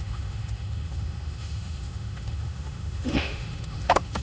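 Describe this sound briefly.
Steady low rumble of outdoor background noise.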